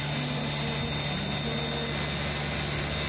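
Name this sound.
pressure washer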